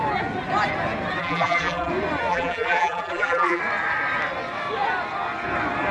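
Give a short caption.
Crowd of spectators chattering and calling out, many voices overlapping at a steady level.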